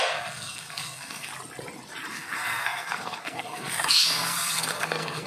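Chicken pieces simmering in a galangal spice broth, the liquid bubbling and spattering unevenly, with a faint low hum underneath.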